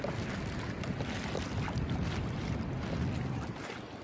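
Wind buffeting the microphone in a steady low rumble, over shallow seawater sloshing as someone wades through it.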